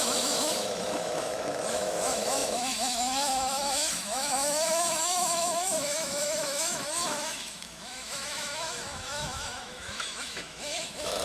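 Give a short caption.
Small nitro glow engines of radio-controlled monster trucks revving up and down as they are driven, the pitch rising and falling again and again with the throttle.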